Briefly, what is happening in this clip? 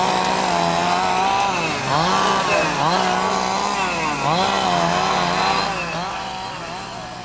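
Two-stroke chainsaw running at high revs.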